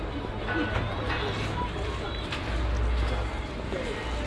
Central Area, Cluj-Napoca, Rumänien - Cluj, street market
At a small street market for local handcrafted products. The sound of traders voices, working sounds at stands and steps on the old cobble stone street. At the end the sound of children voices as a kindergarden group passes by and the wheels of a small wooden cart.
international city scapes - topographic field recordings and social ambiences
Cluj-Napoca, Romania, 15 November